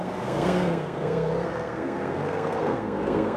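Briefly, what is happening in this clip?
A series of sports cars accelerating hard past, one after another, their engines revving up and dropping back as they shift, with the engine notes climbing and falling again and again.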